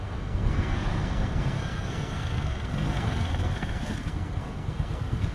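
Small motor scooter engine running close by, a steady low rumble.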